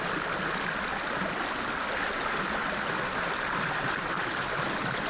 Pačkėnai, Lithuania, at beaver dam
river Viesa. beaver dam.